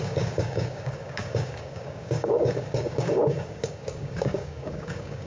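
Paintball markers firing in an exchange of fire: sharp pops, a quick string of about four a second at the start, then scattered shots with a denser, louder flurry in the middle.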